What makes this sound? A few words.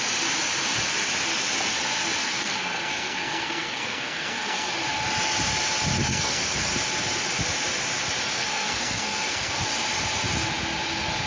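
espresso machine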